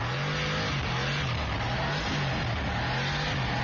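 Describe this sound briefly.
Turbocharged V8 Fox-body Mustang engine revved hard, its pitch rising and falling over and over, heard from inside the cabin.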